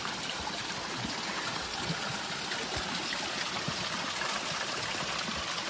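Spring water trickling steadily down a rock face.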